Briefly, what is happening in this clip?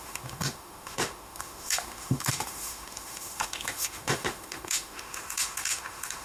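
Irregular small plastic and metal clicks and taps from handling a Sony Walkman WM-EX610 cassette player's battery compartment, its battery contact being worked at because it is not making a good connection.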